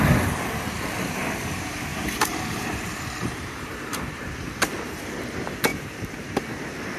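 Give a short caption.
Meat cleaver chopping spit-roasted sheep on a wooden chopping block.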